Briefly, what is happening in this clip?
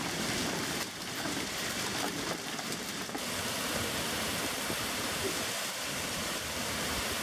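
Heavy rain pouring onto a paved street and sidewalk in a downpour, a steady, dense hiss.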